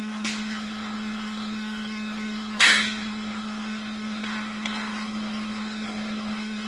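Locking C-clamps being set on square steel tubing: a few light metal clicks and one sharp metal clack about two and a half seconds in, over a steady low electrical hum.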